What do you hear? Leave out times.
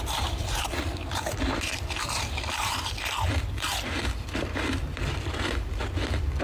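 Freezer frost being bitten and chewed.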